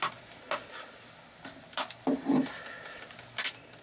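Snap-on plastic back cover of a BLU R1 HD phone being pried off by hand, its stiff clips popping loose one after another in several sharp clicks.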